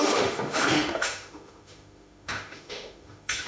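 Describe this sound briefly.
Close-up eating sounds from two people eating by hand: irregular wet slurps and mouth noises as stringy okra soup and starch are sucked off the fingers, with chewing in between.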